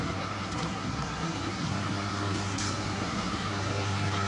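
Steady drone of sugar mill machinery, electric motors and pumps running, with a deep constant hum and a thin steady whine above it.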